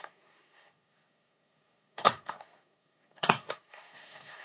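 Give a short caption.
Stampin' Up! Envelope Punch Board punching notches in card stock.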